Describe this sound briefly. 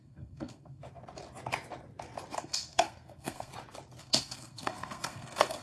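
Cellophane shrink-wrap being picked at and torn off a trading card box.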